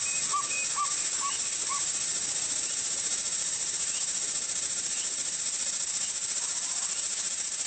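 Steady high-pitched insect chorus, with a bird repeating a short call about twice a second that stops about one and a half seconds in.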